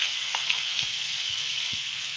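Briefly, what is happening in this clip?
Wet green chili, ginger and garlic paste sizzling steadily and loudly in hot oil in a steel kadhai.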